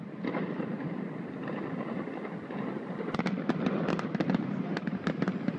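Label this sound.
fireworks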